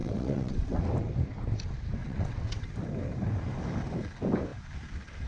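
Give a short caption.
Wind buffeting the microphone of a body-worn camera during a fast downhill ski run, with skis hissing and scraping over groomed snow.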